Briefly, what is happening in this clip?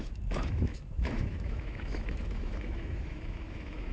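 Mountain bike being ridden fast on a dirt trail: a steady low rush of wind on the handlebar camera's microphone over the tyres rolling, with a few knocks from the bike hitting bumps.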